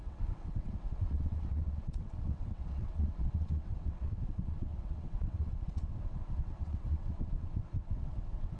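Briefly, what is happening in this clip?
Steady low rumble of a moving bus, engine and tyres on the road, with a faint steady whine and a few light rattles.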